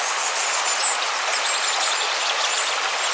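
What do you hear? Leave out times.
Steady rushing of a flowing stream, with small birds chirping now and then: a nature-ambience soundtrack.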